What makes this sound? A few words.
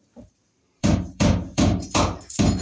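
knocking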